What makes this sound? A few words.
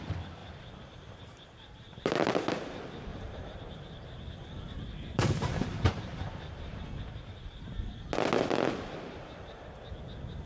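fireworks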